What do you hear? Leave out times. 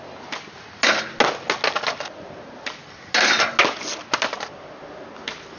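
Skateboard wheels rolling over rough concrete, broken by sharp clacks of the tail popping and the board slamming down.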